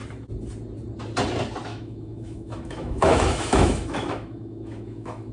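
Refrigerator door opening and a baking pan being taken out and set down on a stainless-steel work table, with a few knocks, the loudest about two and a half seconds in.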